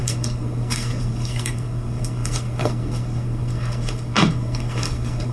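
Trading cards being handled by hand: faint scattered ticks and card-on-card slides, with one sharper click about four seconds in, over a low steady hum.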